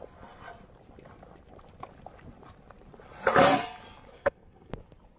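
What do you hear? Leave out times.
An aluminium pot of rice boiling on a wood fire, with soft bubbling and crackling ticks.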